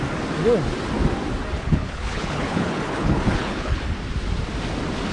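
Wind buffeting the microphone in low gusts over a steady rush of waves breaking on the shore.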